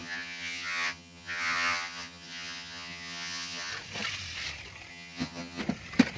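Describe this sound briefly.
Steel plastering trowel scraping and spreading wet cement render across a wall, uneven and continuous.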